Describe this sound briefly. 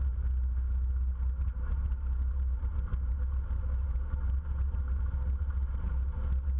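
A motorcycle engine runs steadily at cruising speed, with a heavy, even low rumble and no revving or change in pitch.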